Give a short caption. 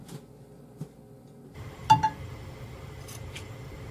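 Light clicks, taps and paper rustles as wooden chopsticks move pieces of fried meat onto a plate lined with kitchen paper.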